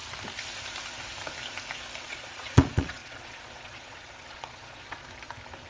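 Sliced raw potatoes sizzling and crackling in hot olive oil in a frying pan just after being tipped in, the hiss loudest at first and slowly easing. A sharp knock about two and a half seconds in, and a low thump near the end.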